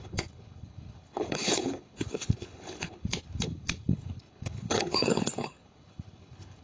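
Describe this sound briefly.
A metal bar chipping and prying at rock.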